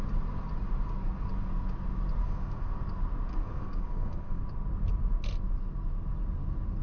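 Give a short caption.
Car driving on a main road, heard from inside the cabin: steady engine and tyre rumble with a faint constant whine.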